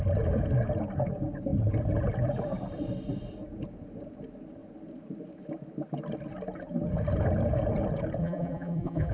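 Scuba diver breathing through a regulator underwater: a long bubbling rumble of exhaled air, a short hiss of inhaling about two and a half seconds in, a quieter spell, then another bubbling exhale from about seven seconds in.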